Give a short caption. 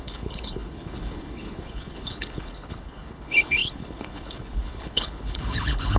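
A Blue Heeler's metal collar tags jingling in scattered light clinks as the dog walks and sniffs through grass.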